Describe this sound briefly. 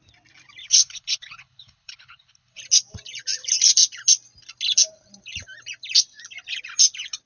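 A flock of budgerigars chirping and chattering in short, high, irregular bursts.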